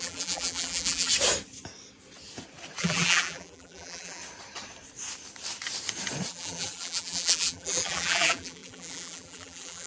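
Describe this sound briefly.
Bare hands squeezing, crumbling and rubbing powder-coated crumbly chunks.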